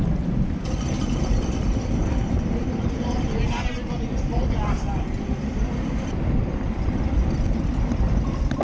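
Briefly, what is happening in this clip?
Wind rushing over a bike-mounted camera's microphone at racing speed, a steady low rumble throughout. Indistinct voices from a PA announcer and spectators come through now and then.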